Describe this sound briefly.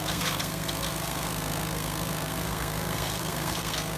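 The 20 hp Kohler engine of a ProMark 6-inch wood chipper running steadily at a constant speed. A few short bursts of metal clatter break in as the chipper's infeed hopper is swung between its positions.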